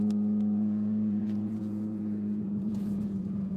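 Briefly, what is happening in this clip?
Mazda RX-7 FC turbo's 13B twin-rotor rotary engine through a 4-inch stainless exhaust, heard from inside the cabin. It holds a steady cruise.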